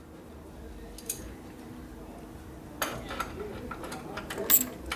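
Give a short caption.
Worm-drive hose clamp being tightened with a screwdriver.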